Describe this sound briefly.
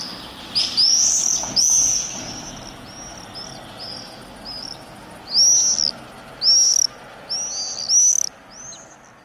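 Common swifts giving shrill, high screaming calls, many in quick succession.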